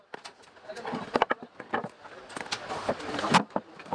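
Wooden mallet knocking on a cricket bat's handle: a few sharp, irregular knocks, the loudest near the end, with voices alongside.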